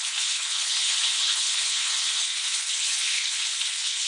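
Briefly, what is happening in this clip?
Slices of salted pork shoulder loin sizzling in a stainless steel frying pan over a gas flame.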